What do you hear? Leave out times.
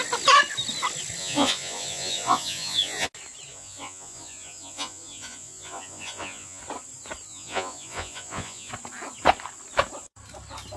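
Chickens clucking, with scattered knocks and clatter.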